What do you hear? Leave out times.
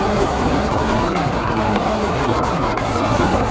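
Steady road and engine noise of a vehicle cruising at highway speed, picked up by a dash cam inside the cab, with a couple of faint ticks.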